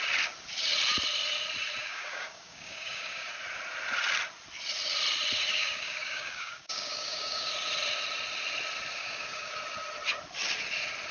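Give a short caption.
Wood being cut on a lathe: a turning tool scraping and shaving a spinning workpiece. The hiss runs in passes.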